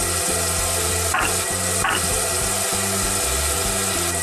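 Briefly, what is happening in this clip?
Tap water running steadily from a faucet into a sink while hands are washed under the stream.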